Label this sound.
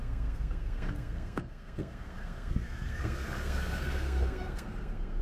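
car engine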